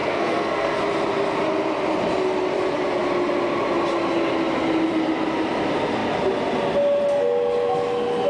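Interior noise of an SBS Transit C751A metro train running through an underground tunnel, a steady rumble and hiss heard from inside the carriage. A faint whine slowly falls in pitch, and near the end a pair of steady higher tones comes in.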